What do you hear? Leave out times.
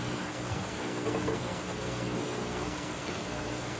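Steady sizzling of food frying in a pan, with a few faint scrapes and knocks as cherry tomatoes are grated on a hand grater.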